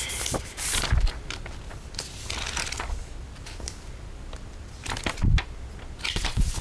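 Pages of a thick paper instruction book being flipped through, a papery swish with each page turned, with a few dull thumps in between, the loudest about five seconds in.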